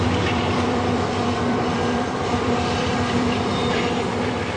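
A loaded coal freight train rolling across a steel bridge: a steady rumble with a droning tone running through it. The sound fades away near the end.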